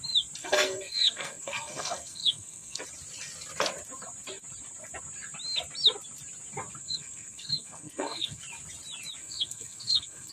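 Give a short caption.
Small birds chirping in quick, repeated short downward calls, with scattered sharp clicks and a thin steady high whine.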